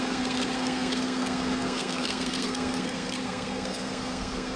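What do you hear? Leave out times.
Steady low hum of equipment in a projection room, with faint scattered clicks and rustles of hands working a braided cable and cable knife.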